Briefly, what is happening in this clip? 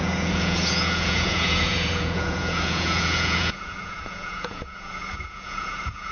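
Comeng 3000 series diesel railcar pulling away with a steady low engine hum and steady high-pitched whines.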